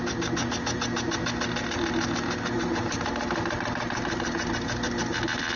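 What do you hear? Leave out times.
Tire-truing lathe spinning a quarter midget racing tire, its motor humming steadily while the cutter bit shaves the rubber with a rapid, even ticking.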